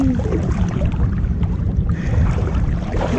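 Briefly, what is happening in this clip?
Calm shallow sea water lapping and sloshing close to the microphone, with a steady low rumble underneath.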